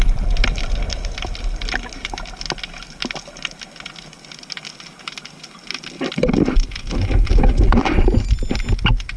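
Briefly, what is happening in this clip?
Underwater sound heard through a camera housing.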